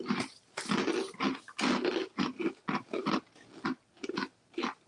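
Two people biting into and chewing crunchy pretzel bites: a rapid, irregular run of crisp crunches that thins out toward the end.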